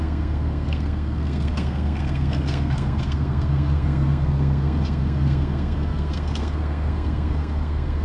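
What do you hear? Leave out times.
A heavy diesel engine idling steadily with a deep drone. Short knocks and clatter scattered over it come from plastic crates and a pallet jack being handled.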